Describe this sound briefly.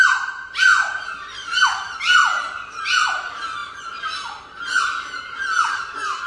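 Soundtrack of bird-like calls.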